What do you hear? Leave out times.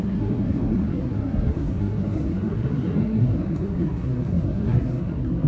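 Inside a Stagecoach bus in service: the engine runs with a steady low hum, along with road and cabin noise and a few faint squeaks.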